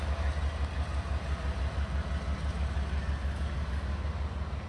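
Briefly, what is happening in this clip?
GE AC44CW diesel locomotive and its freight cars rolling past on a curve during a reverse move, with a steady low engine rumble and a thin wheel squeal.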